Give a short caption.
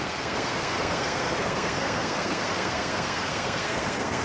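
Firecrackers packed inside a burning Ravan effigy going off in a dense, continuous crackle and popping, with no single bang standing out.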